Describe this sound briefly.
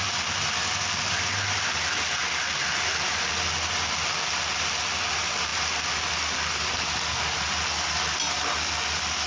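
Amaranth greens sizzling and steaming in a hot pan, a steady hiss that slowly eases as the greens wilt.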